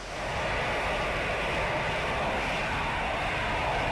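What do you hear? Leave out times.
Rocket engine of Armadillo Aerospace's Scorpius lander firing as the craft hovers and descends to land: a steady rushing noise.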